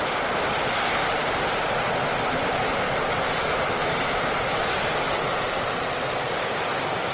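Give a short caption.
English Electric Lightning's two stacked Rolls-Royce Avon turbojets running with the jet standing still, a loud steady rushing jet noise.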